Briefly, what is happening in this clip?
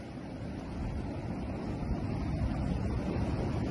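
Surf breaking and washing up a sandy beach, swelling and easing with the waves, with wind rumbling on the microphone.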